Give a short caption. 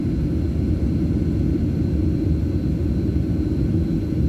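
Jet airliner cabin noise while taxiing: a steady low rumble from the idling engines and the wheels rolling over the taxiway, with a faint steady high whine.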